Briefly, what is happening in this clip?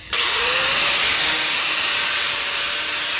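DeWalt angle grinder with a braided wire wheel brushing aluminum clean of oxide and dirt before TIG welding, a steady motor whine under a scrubbing hiss.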